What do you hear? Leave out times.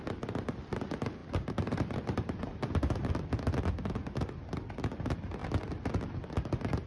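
Fireworks finale barrage: aerial shells bursting in rapid, overlapping succession, a dense and near-continuous run of loud booms with no let-up.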